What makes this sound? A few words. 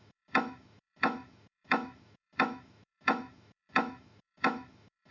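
percussion beat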